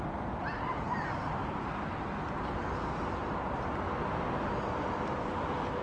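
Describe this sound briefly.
Distant city traffic noise: a steady, even hum of road traffic heard from a vantage point above the city.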